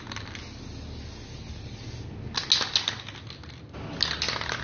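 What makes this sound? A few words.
spray can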